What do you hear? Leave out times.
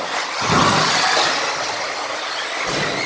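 Electric radio-controlled cars running on a carpet track: a high motor whine that rises and falls in pitch as they speed up and slow down, over the hiss of tyres on carpet.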